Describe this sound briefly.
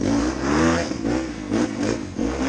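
Off-road dirt bike engine revving up and down in repeated throttle bursts as it climbs a rough trail.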